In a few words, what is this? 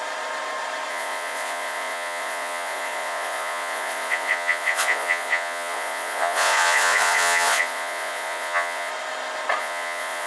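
clicks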